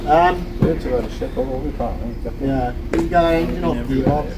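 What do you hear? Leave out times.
Men's voices talking and laughing.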